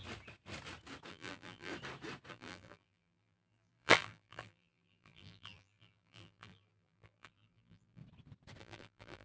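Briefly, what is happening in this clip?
Hand saw cutting through the roots of a sea hibiscus (waru) tree at its base, in bursts of quick back-and-forth strokes with pauses between.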